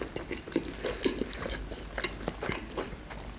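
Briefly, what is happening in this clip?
A man biting into and chewing a deep-fried beef cheburek, its crisp fried crust crunching. Short crunches and clicks come irregularly throughout.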